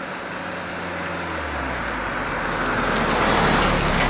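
A rushing noise with a low rumble, like a road vehicle, growing steadily louder.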